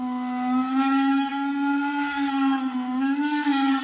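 Solo clarinet holding one long low note, its pitch wavering slightly and bending up a little about three seconds in.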